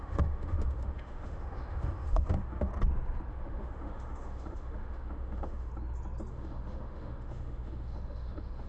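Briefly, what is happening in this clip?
Small birds at a wooden feeder.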